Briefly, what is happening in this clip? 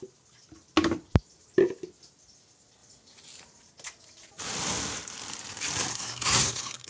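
A thin plastic bag being handled and crumpled, in long bouts of crinkling rustle.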